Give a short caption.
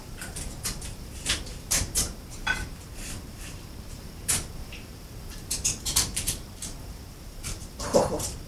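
Snow crab legs being cracked and picked apart by hand: an irregular run of sharp shell cracks and clicks.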